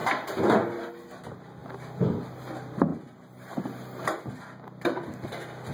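Shovels scraping and dirt and debris being dumped into a wheelbarrow, a run of irregular scrapes and knocks.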